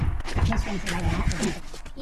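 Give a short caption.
Scrambling up rock.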